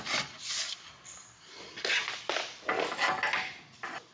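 Metal clinks, taps and scraping as a coilover spring is set into a Branick strut spring compressor and the compressor's arms are adjusted around it, with a cluster of quick clicks in the middle and a sudden loud hit right at the end.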